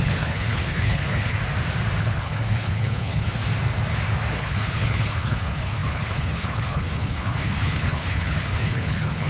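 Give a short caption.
Boeing 737 jet engines spooling up to take-off thrust.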